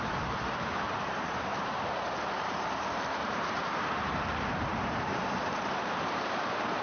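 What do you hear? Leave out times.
Steady rushing noise of a moving vehicle, even throughout with no distinct knocks or voices.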